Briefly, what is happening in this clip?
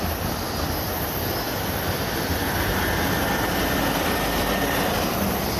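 A vehicle passing close by in city traffic.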